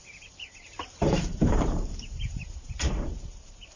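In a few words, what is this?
duckling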